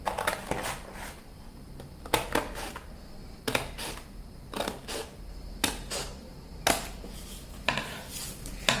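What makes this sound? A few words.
scissors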